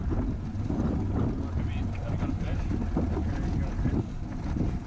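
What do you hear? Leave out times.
Heavy wind buffeting the camera microphone as a dense, steady low rumble, over choppy water around a small aluminum fishing boat.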